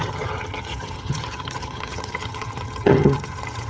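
Pot of spinach and minced beef simmering with a soft, steady sizzle. About three seconds in, two sharp knocks come close together with a short ring, a hard object striking the pot.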